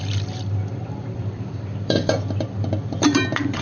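Thin ground masala paste pouring from a steel plate into a pot of crab curry, a soft, even splashing, followed by a steel ladle clinking against the metal pot about two seconds in and again, with a brief ringing, near the end.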